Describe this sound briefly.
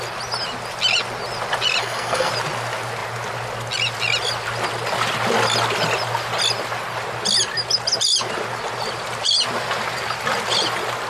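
Harbour water lapping and slapping against the hulls of moored fishing boats, swelling and fading in waves. Short bird calls break in several times.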